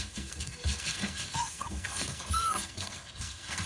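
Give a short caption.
American Bulldog puppies play-fighting: short, high-pitched yips and squeals.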